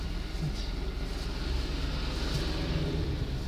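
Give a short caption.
A car's engine runs with a steady low hum, heard from inside the cabin, amid street traffic.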